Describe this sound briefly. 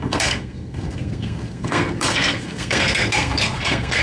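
Metal clinks and clatter of a spanner and steel parts being worked on an old bicycle's rear axle and frame: scattered sharp clicks.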